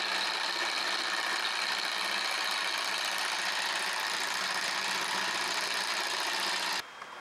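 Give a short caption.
Miniature hot-air Stirling engine generator running fast, a steady mechanical whir with a quick light clatter.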